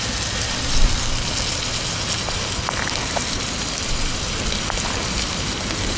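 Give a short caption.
Hamburger patty and chopped vegetables sizzling in a Trangia frying pan, a steady hiss with scattered crackles.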